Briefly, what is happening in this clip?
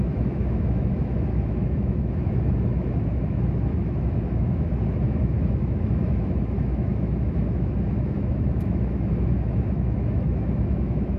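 Steady road noise of a car cruising at motorway speed: tyre and engine rumble, deep and unchanging throughout.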